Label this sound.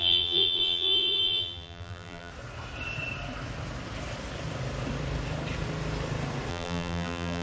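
vehicle horn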